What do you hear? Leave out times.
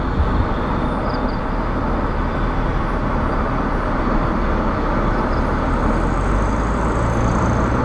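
Car driving at highway speed: steady tyre and road rumble with the engine's low drone, the bass swelling a little at times.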